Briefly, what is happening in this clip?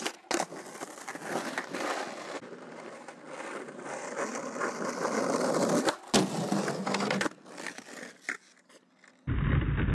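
Skateboard wheels rolling on pavement, with a few sharp clacks from the board. The noise changes abruptly several times.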